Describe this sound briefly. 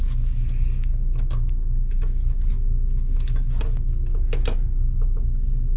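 A steady low hum, with scattered light metal clicks and taps as a hinge-pin press tool is handled and taken off a Brompton folding bike's frame hinge.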